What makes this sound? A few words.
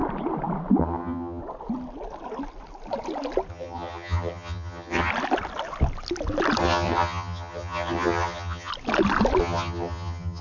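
pouring liquid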